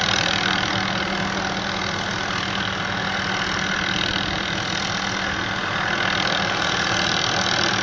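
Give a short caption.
Helicopter hovering.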